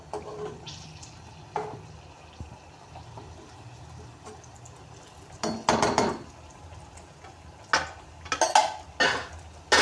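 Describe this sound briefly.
A metal slotted spoon scraping and clinking against a kadai in a series of strokes, over a faint steady hiss of snake gourd pakoda deep-frying in oil.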